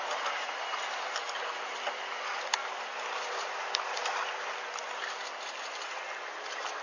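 Boat motor idling steadily with a low hum under a wash of water noise, and a few faint clicks.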